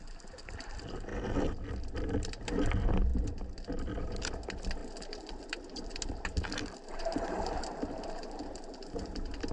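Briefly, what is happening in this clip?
Water sloshing and bubbling around an underwater camera, with many sharp clicks and knocks throughout.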